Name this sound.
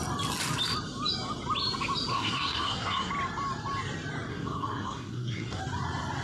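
bird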